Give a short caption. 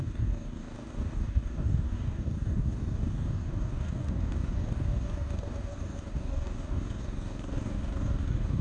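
Small engine of a homemade motorized rail cart running steadily as the cart travels along the track.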